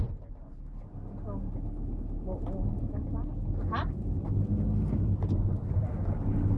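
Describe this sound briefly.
City bus engine heard from inside the passenger cabin.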